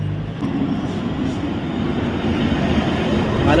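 Steady rumble of street traffic with passing vehicles, rising a little in level toward the end.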